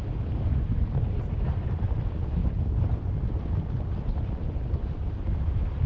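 Wind noise on the microphone of a camera mounted outside a vehicle, over the low steady rumble of the vehicle rolling along a dirt track.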